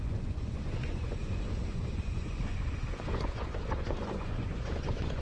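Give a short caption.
Wind buffeting the microphone of a mountain bike rider descending a rough dirt trail, with steady tyre rumble and occasional knocks and rattles from the bike over the ground.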